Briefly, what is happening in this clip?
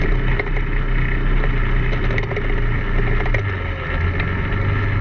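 ATV engine running steadily under throttle on a rough dirt trail, its note dipping briefly a couple of times as the throttle eases.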